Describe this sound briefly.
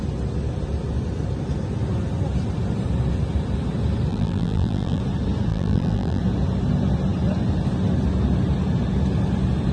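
Steady jet engine and cabin noise heard inside an airliner taxiing, with a constant low hum.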